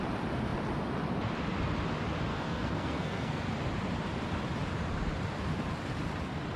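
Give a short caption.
Mountain stream rushing steadily over rocks, an even, unbroken wash of water noise.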